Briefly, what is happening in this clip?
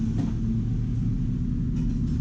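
Steady low background rumble with a low hum, and a few faint light clicks of a plastic spoon stirring soup in a paper bowl.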